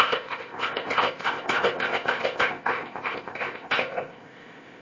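Light clicks and rattles of a steel bolt and a plastic wedge piece knocking against the end of a steel tube as they are handled, in a quick uneven run for about four seconds. It then goes quieter, with a few more clicks near the end.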